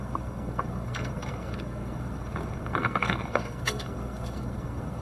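Light clicks and a short rattling clatter about two and a half seconds in, with one sharp click just after, as a small fish on a fishing line and its rig are handled on a concrete pier, over a steady low hum.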